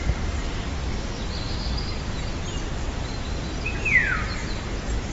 Gmina Lubiszyn, Polen - Palace
At a beautiful former hunting palace in the midst of the woods, a bird with a peculiar cry sang for us.
Poland, 27 July 2013, 17:00